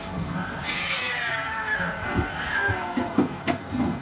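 A domestic cat gives one long meow of about two seconds, rising and then slowly falling in pitch, begging at feeding time. A few short knocks follow near the end.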